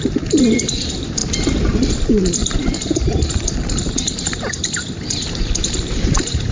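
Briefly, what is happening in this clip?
A flock of rock pigeons feeding, cooing again and again, with wing flutters.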